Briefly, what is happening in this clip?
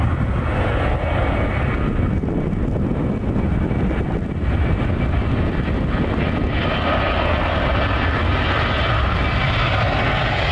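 Boeing 737-900ER's twin CFM56 turbofan engines at takeoff thrust during the takeoff roll: a steady jet roar with a deep rumble.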